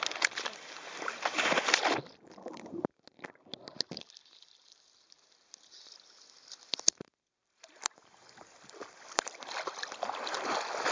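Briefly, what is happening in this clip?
Sea water sloshing and splashing around a camera held at the surface by a swimmer, with many small splashes and slaps.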